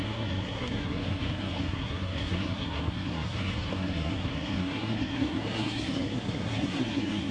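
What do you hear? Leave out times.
Diesel-electric freight locomotives approaching with a steady low engine drone and rumble.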